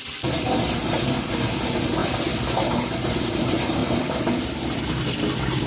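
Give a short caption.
A long metal spoon scraping and scooping hot ash and charcoal in a hearth, in a few separate strokes.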